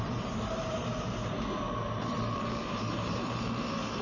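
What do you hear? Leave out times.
Airbrush spraying paint in light misting passes, a steady hiss of air over the hum of its small compressor.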